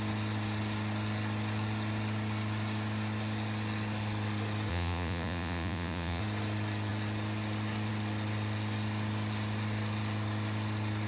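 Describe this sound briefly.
Long-tail boat's tiller-mounted car engine, exhausting through a short open pipe, running at a steady, unchanging speed while driving the boat at pace, over a steady rush of spray.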